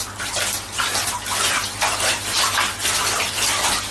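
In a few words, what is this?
water splashing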